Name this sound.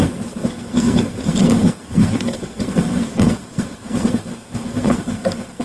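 sailboat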